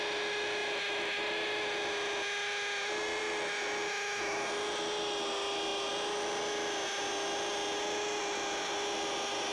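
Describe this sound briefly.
Ryobi 18V ONE+ HP brushless hammer drill in hammer mode on speed 2, boring a half-inch hole into a concrete block. It runs under load without a break.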